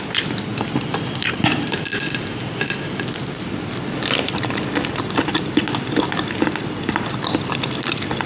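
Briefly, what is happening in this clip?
Close-miked ASMR eating sounds: chewing and crunching on fried croaker fish, with many irregular wet mouth clicks.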